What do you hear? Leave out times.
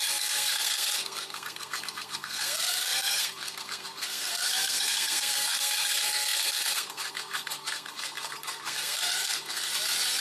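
Small electric drive motor of a home-built robot vacuum, run under Raspberry Pi speed control: a whine that rises each time it spins up, over and over.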